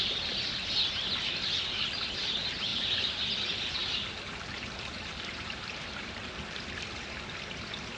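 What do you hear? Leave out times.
Small birds chirping in a dense chorus over the steady trickle of a garden water feature.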